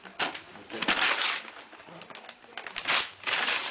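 Gift wrapping paper rustling and tearing as it is pulled open, in noisy crackling bursts, loudest about a second in and again around three seconds in.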